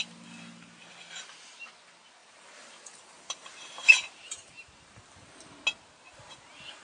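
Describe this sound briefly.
A handful of sharp clinks and clicks of cups and cutlery being handled close to the microphone, scattered unevenly.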